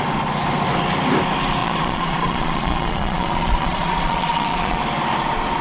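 Caterpillar 352F hydraulic excavator with a sorting grapple, its diesel engine running steadily with a constant whine above the rumble.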